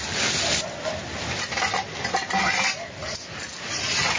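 Metal kitchen utensils clinking and knocking against each other and against metal dishes, in a few sharp clinks about two seconds in and again near the end.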